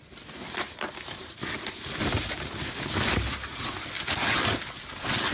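Rustling and crinkling of the thin foam packaging wrap around a flat-screen TV as it is handled and pulled away, with a few sharp clicks between a half and one and a half seconds in.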